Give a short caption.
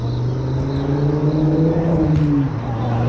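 A motor vehicle's engine running steadily.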